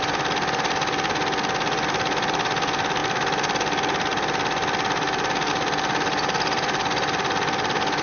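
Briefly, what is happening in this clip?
Super 8 film projector running: a steady mechanical whir with a constant hum that does not change.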